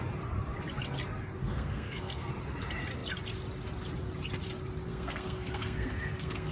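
Small drips and light splashing of water in a steel bowl as hands work a wet mixture in it, with scattered soft clicks.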